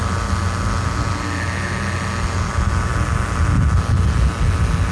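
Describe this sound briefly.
Small electric motor in a handmade miniature motorcycle, running steadily as it spins the model's rear wheel, with a mechanical rumble and a faint high whine.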